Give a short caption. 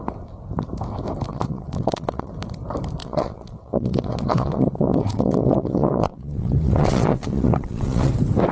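Wind rushing over the camera microphone while skiing downhill through fresh snow, with the skis hissing on the snow.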